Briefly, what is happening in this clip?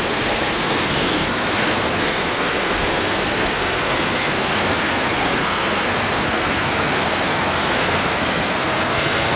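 Steady, even rushing of a nearby waterfall, unbroken throughout, with a couple of faint high chirps over it.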